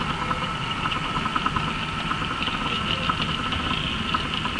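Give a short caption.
Model train of open wagons rolling past on model railway track.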